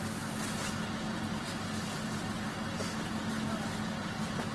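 School bus engine idling while the bus stands still, a steady low hum heard from inside the passenger cabin.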